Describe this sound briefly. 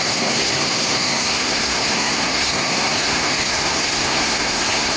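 Steady rushing of water in a shallow, rocky mountain stream.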